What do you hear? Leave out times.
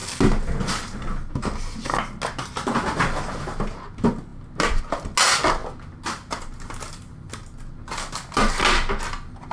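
Hockey card pack wrappers being torn open and crinkled by hand: irregular rustling broken by several short, sharp rips.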